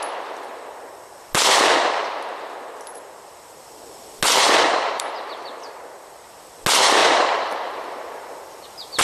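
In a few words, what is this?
pistol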